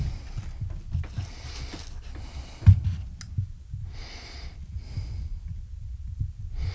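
Handling noise from hands working fishing line and a small metal crimp, a low rumble with one sharp knock about two and a half seconds in as crimping pliers come into play. A few short breaths are heard later.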